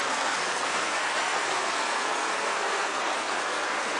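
A large crowd applauding steadily.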